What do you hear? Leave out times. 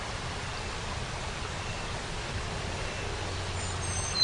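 Outdoor ambience of small birds chirping and calling over a steady low background noise.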